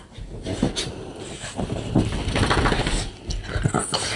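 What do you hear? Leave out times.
Pet dogs moving about and panting.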